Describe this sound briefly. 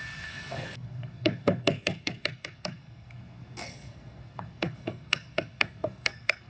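Round wooden mallet tapping a chisel into a figured maple rifle stock to inlet the lock and trigger parts.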